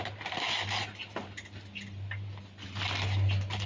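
Rustling and crinkling of a woven plastic bag as rubber straps are pulled off it on a bicycle carrier, in two short bursts about half a second and three seconds in, over a steady low hum.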